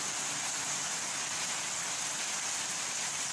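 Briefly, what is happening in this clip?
Heavy rain falling steadily, an even hiss.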